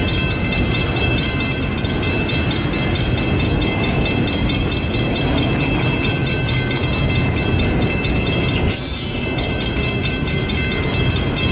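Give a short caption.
Double-stack intermodal freight train of container well cars rolling past: a steady rumble and clatter of steel wheels on rail.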